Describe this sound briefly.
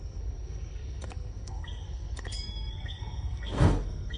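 Forest ambience: a steady high-pitched insect drone with short, repeated bird chirps over a low rumble. Three sharp clicks or knocks stand out as the loudest sounds, spread through the scene.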